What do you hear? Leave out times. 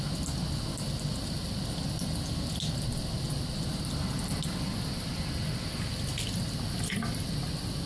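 Bathroom faucet running a thin stream into a sink while wet hands lather a bar of soap.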